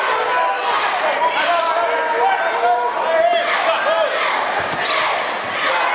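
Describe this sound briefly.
Basketball game play: a ball being dribbled on a hardwood court, sharp bounces scattered throughout, with players' and spectators' voices over it.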